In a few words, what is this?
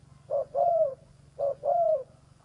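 dove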